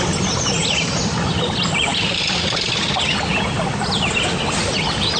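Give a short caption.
Several songbirds chirping and singing.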